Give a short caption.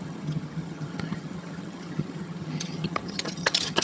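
Metal climbing gear (carabiners and protection racked on a harness) clinking and jingling in scattered short bursts as the climber moves, with a few dull bumps.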